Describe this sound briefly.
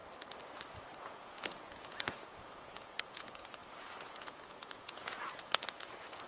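Small fire of dry twig kindling burning, crackling with scattered, irregular sharp pops over a low hiss.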